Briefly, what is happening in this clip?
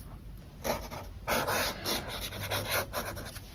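Lamy Safari fountain pen nib scratching faintly across sketchbook paper in many short, irregular drawing strokes.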